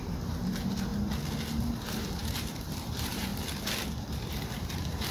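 Clear plastic packaging bag rustling and crinkling faintly as it is handled and pulled open, in short irregular rustles.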